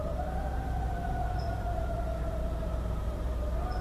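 A sustained high tone with a fainter overtone above it, holding mostly steady but sliding slightly: it dips and rises in pitch near the start and steps up again near the end.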